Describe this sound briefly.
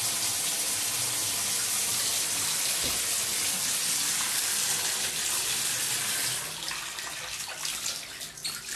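Shower head running, water spraying and splashing onto tile with a low steady hum in the pipes; the plumber puts the odd flow down to a faulty tub/shower diverter.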